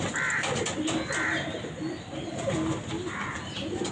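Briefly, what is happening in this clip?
House crows calling around a food bowl.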